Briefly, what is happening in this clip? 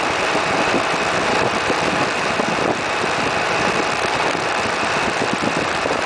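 Suzuki Burgman 650 maxi-scooter's parallel-twin engine pulling away.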